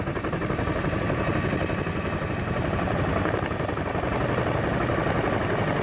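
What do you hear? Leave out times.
Several CH-47 Chinook tandem-rotor helicopters flying low overhead: loud, steady rotor chop that does not let up.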